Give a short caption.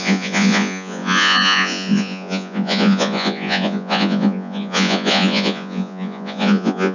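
Typing on a computer keyboard: irregular runs of keystroke clicks as a line of code is entered, over a steady low hum.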